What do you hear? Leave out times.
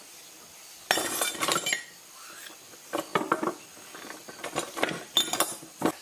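Wrenches and loose metal parts clinking and clanking against a small diesel engine's casing as it is taken apart by hand, in irregular clusters of knocks and rattles with short gaps between.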